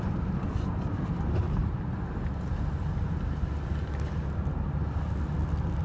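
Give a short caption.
Car driving, heard from inside the cabin: a steady low engine drone and tyre rumble on the road, with the engine's hum shifting in pitch a few times.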